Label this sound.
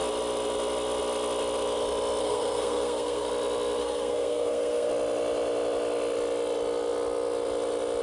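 air compressor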